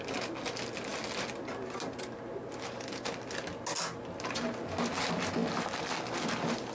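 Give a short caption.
Thin clear plastic bag crinkling and rustling as it is handled and cut open with scissors.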